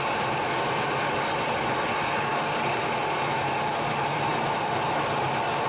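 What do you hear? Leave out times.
Boeing 777-300ER's twin GE90-115B turbofan engines at takeoff power through the takeoff roll and lift-off: a loud, steady jet noise with several held tones in it.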